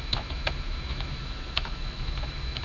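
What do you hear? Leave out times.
Computer keyboard typing: irregular, separate keystrokes, over a steady low hum.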